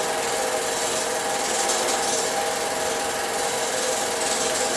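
Film projector running: a steady mechanical whirr with a few constant hum-like tones under a hiss.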